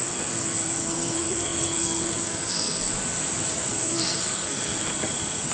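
Insects in a rainforest keeping up a steady, high-pitched, unbroken drone, with two brief faint higher calls about two and a half and three and a half seconds in.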